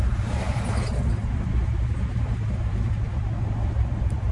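Steady low road and engine rumble heard inside the cabin of a moving vehicle.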